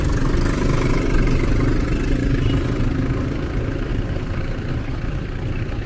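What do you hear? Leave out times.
Road traffic: car and motor-rickshaw engines running steadily as vehicles pass through a roundabout.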